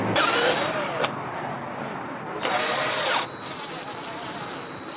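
Cordless drill run in two short bursts, its motor whine rising and falling in pitch each time as it drills into a torch tube.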